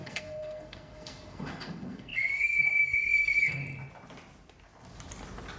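A whistle blown in one long, steady, high note lasting nearly two seconds, starting about two seconds in. Faint knocks and shuffling sound around it.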